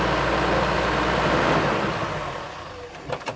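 Toyota Land Cruiser SUV running as it rolls up and comes to a stop, its sound fading away over the last two seconds. Two sharp clicks near the end.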